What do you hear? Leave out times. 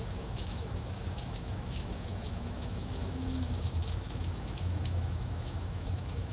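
Garden hose spraying water onto a wooden deck.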